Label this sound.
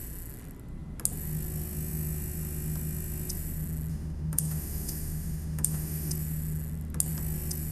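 relay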